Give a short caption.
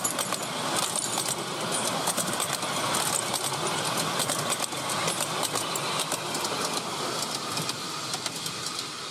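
A 10¼-inch gauge miniature steam train and its passenger carriages approaching and rolling past.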